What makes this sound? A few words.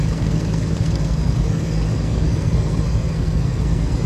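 engine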